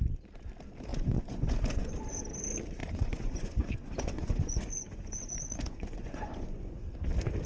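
Mountain bike ridden fast down a dirt trail: the tyres rumble over the ground while the bike rattles and knocks over bumps, with a heavy thump right at the start and a few short high squeaks.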